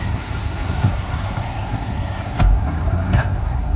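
A car driving slowly on an unpaved gravel track, heard from inside the cabin: a steady low road rumble with a few short knocks from bumps, the loudest about two and a half seconds in.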